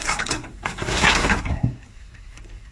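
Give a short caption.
Tap water running onto frozen cut green beans in a plastic colander while a hand rinses them.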